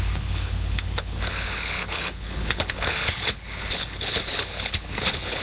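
Experimental noise: a steady low hum under crackling clicks and snaps, which grow denser and louder about two and a half seconds in.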